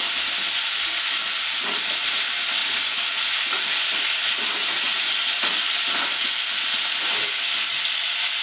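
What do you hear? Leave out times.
Sliced pork and whole peeled potatoes sizzling as they fry in a pot, with frequent clacks and scrapes as wooden chopsticks and a wooden spatula stir them.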